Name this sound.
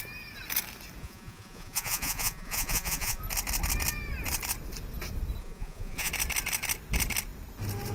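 camera shutter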